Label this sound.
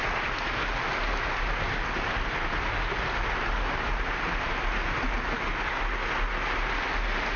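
audience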